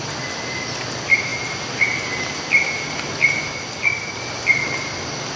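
About six short, high whistled calls from a small animal, evenly spaced about two-thirds of a second apart, each starting sharply and falling slightly in pitch. They sit over a faint steady hum of insects.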